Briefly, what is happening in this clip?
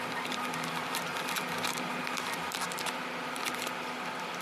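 Plastic sandwich packaging being peeled and opened by hand.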